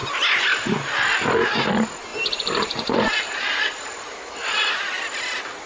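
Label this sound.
birds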